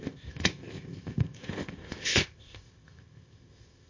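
A CD being slid out of the cardboard slot of a gatefold album sleeve: a run of short scrapes and taps of disc against card over the first two and a half seconds, the loudest near the end of them.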